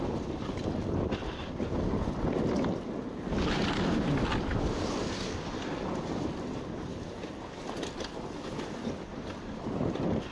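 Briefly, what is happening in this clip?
KTM EXC 300 TBI two-stroke dirt bike engine running steadily as the bike is ridden over a rough, stony trail, with occasional knocks from the bike bouncing over the ground. Wind buffets the microphone throughout.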